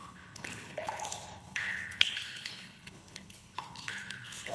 Soundscapes > Indoors
This is a recording of dripping into a munitions store in the abandoned WWII Italian military installation on Mont Chaberton in the French Alps (the border moved after the war). The location is on the summit at 3,131 m and there is still snow and ice in the interiors, even in July when this was recorded. The combination of snow, ice, flooded interiors and simply getting to the location made this a difficult recording. Recording was made with a pair of Primo EM272s into a Zoom F3.